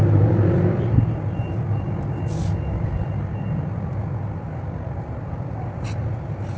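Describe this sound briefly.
Steady low background hum.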